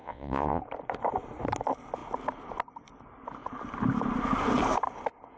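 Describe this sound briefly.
Water sloshing and bubbling against a camera held at and under the sea surface, muffled, in irregular bursts with knocks and short quieter gaps.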